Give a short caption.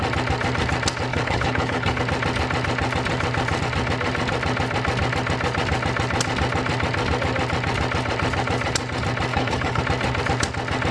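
Old stationary engine running steadily with a fast, even beat, its exposed valve gear clicking now and then.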